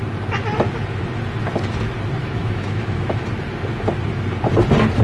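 Cardboard boxes knocking and rustling as a cat climbs out of an upper box and steps down the stack, with a few faint taps early on and louder thumps near the end, over a low steady background hum.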